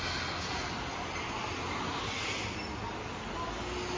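Hiroden 'Green Liner' tram rolling slowly past close by over street traffic noise; a steady hum comes in near the end.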